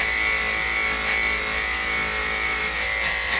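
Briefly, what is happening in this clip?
Electric dog grooming clippers fitted with a #5 blade running steadily, a continuous motor hum, as they shave through a dog's thick, slightly matted coat.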